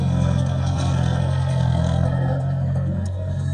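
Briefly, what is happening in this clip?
Caterpillar E70B excavator's diesel engine running steadily under load while the arm and bucket dig and lift mud.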